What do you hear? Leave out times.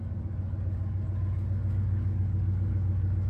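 A 1995 Dodge Ram 2500 pickup's engine idling steadily, heard close to the tailpipe.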